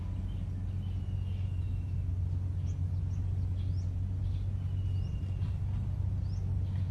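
Small birds chirping: several short, high, rising chirps and two thin, level whistles about a second long, over a steady low hum.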